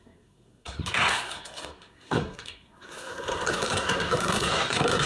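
Two knocks on the countertop, then an electric hand mixer starts about three seconds in and runs steadily, its beaters churning thick cake batter.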